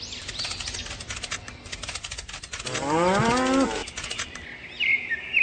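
A cow moos once, about two and a half seconds in, a single call of roughly a second that rises and then falls in pitch. Birds chirp near the end.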